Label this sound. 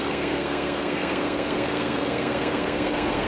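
motorcycle engine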